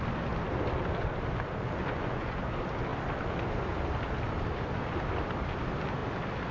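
Steady rushing noise, mostly wind buffeting the microphone, with a few faint scattered crackles.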